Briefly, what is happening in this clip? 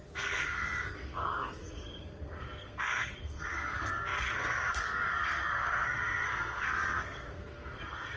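Crows cawing, many harsh calls overlapping almost without pause.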